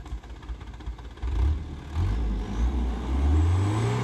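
Diesel engine of a sand dump truck revving under load as it pulls up a steep, loose gravel slope where it had failed to climb. The engine comes in about a second in, then rises in pitch and grows louder near the end.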